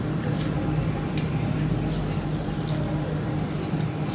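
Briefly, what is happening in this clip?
Fingers mixing and squishing rice and curry on a stainless steel plate.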